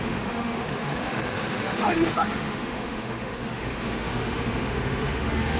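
Car driving in slow city traffic, heard from inside the cabin: a steady engine and road rumble.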